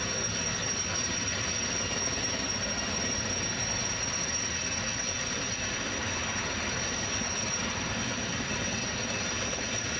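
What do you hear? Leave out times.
Turbine helicopter running close by: loud, steady rotor and engine noise under a high-pitched turbine whine that creeps slightly upward in pitch.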